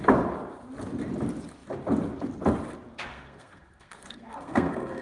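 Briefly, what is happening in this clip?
Wooden boards and clamps knocked and set down on a wooden workbench while an aluminum sheet is bent, giving a string of separate thumps and bangs.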